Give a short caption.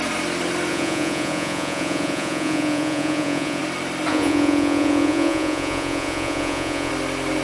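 Volkswagen Golf R Mk8's turbocharged 2.0-litre four-cylinder engine and quad-tip exhaust running at low revs as the car pulls slowly away.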